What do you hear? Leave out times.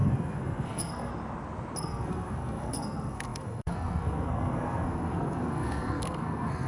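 Outdoor waterside ambience.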